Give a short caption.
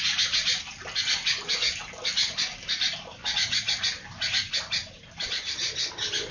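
Caged sooty-headed bulbul calling.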